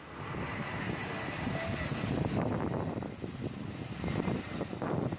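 Jet engines of a Cebu Pacific Airbus A320-214 (CFM56 turbofans) on short final, a steady rush with a faint high whine. The sound grows louder about half a second in as the airliner flares low over the runway just before touchdown.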